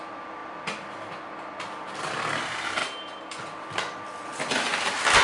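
Utility knife blade cutting along the packing tape at the edge of a cardboard box, in several scraping strokes with the cardboard rubbing and flexing; the loudest rasp comes about five seconds in.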